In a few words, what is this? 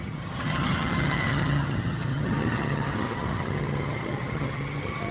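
vehicle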